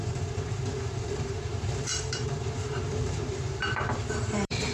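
Light clinks and knocks of a small non-stick frying pan against a ceramic dish and the gas burner's metal grate. The loudest knocks come about four seconds in, as the pan is set down on the grate, over a steady low hum.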